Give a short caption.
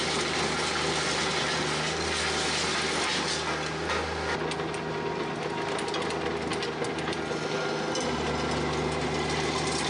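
Compact diesel tractor running steadily under load while its rear rotary tiller churns dry soil: a constant gritty grinding over the engine drone.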